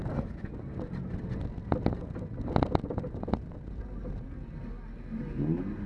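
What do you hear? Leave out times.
A 4x4's engine running and revving as it is driven hard over rough quarry ground, heard inside the cabin.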